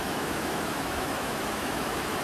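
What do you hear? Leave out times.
Heavy rain falling steadily on a corrugated metal roof, a loud, even rush with no letup.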